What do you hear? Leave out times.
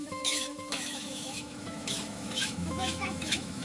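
Fried rice sizzling in a large steel wok while a metal spatula stirs and scrapes it, with frequent sharp clanks of the spatula on the pan.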